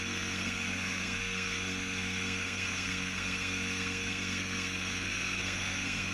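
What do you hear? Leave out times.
Propeller aircraft's engine running steadily in flight, a constant drone under loud rushing air noise on the wing-mounted camera.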